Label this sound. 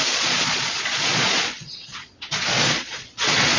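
plastic wrapping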